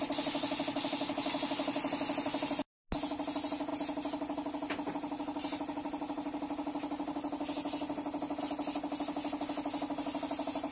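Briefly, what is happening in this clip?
Air compressor motor running steadily with a hum, feeding a paint spray gun.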